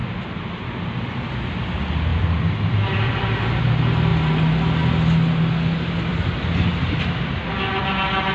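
Steady low rumble and hum of outdoor city background noise, with a faint steady drone coming in about three seconds in and again near the end.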